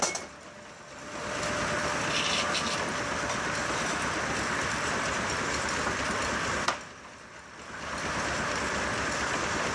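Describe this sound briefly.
Portable steam engine belt-driving a circular sawmill: a steady mechanical din of the running engine and mill machinery with a steady high whine.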